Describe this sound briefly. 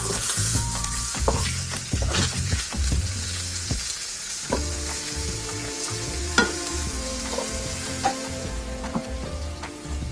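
Flour-dusted Spanish mackerel fillets sizzling as they fry in oil in a pan, with sharp clicks of metal tongs turning them and lifting them onto a plate.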